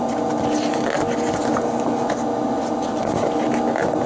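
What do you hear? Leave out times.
Glossy paper catalog pages being handled and turned, giving several short crisp rustles and flicks.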